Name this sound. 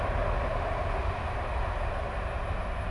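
jet airliner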